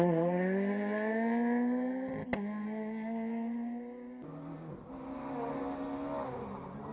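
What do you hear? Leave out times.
Rally car engine revving hard on full throttle, its pitch climbing and dropping back again and again as it shifts up through the gears. Several passes are cut together, so the sound changes abruptly a few times.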